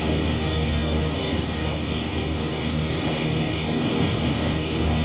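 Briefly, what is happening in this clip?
Jet engines of a Boeing airliner heard from inside the cabin during the climb after takeoff: a steady, loud drone and rumble with several steady whining tones over it.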